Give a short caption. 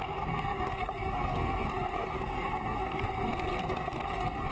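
Mountain bike descending a dirt trail, heard through a bike-mounted camera.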